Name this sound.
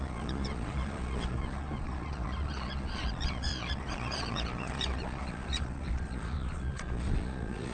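birds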